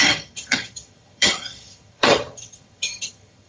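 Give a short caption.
Metal chopsticks and a ladle knocking and scraping against a frying pan and bowls as ramen noodles are served.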